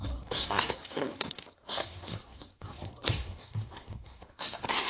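Cardboard NBA Hoops blaster box of trading cards being torn open by hand: a string of irregular crinkling and ripping, the sharpest rip near the end.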